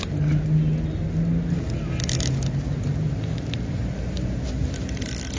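Crinkling and rustling of a plastic glow-stick packet handled in the fingers, in two short bursts, about two seconds in and near the end, with small clicks between, over a steady low engine-like hum.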